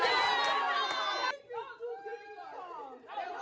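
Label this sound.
crowd chatter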